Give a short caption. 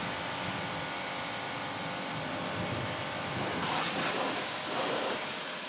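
STARQ AWP 2.4 2400 W electric pressure washer running, its high-pressure water jet hissing as it sprays against a car's body, windows and wheel, with a steady motor hum under the spray.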